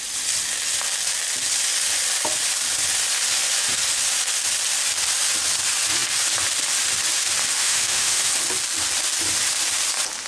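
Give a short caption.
Stir-frying in a stainless steel skillet.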